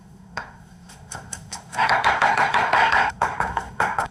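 Kitchen knife mincing garlic cloves on a wooden cutting board: a few scattered knocks, then a fast run of chops, about eight a second, from about two seconds in, thinning out toward the end.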